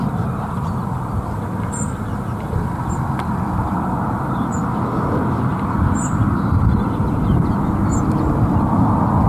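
Small birds giving short, high chirps, about five spaced a second or more apart, over a steady low rumbling noise.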